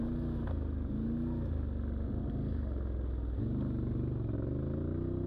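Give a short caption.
ATV engine running while riding, its pitch dipping and climbing back several times as the throttle eases off and opens again, over tyre and trail noise.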